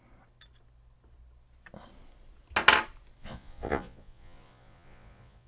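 A thin knife blade scraping corrosion from a pin in a laptop RAM slot: a few light ticks, then three short scrapes about one and a half, two and a half and three and a half seconds in, the middle one the loudest, over a faint steady hum.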